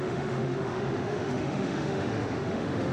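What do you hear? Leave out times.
A field of B-Mod dirt-track race cars running their V8 engines at racing speed, a steady loud engine noise whose pitch keeps rising and falling as the cars accelerate off the turns and pass by.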